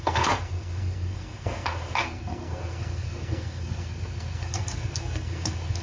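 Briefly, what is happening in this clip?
KitchenAid 5-quart bowl-lift stand mixer running while it kneads dough with the dough hook.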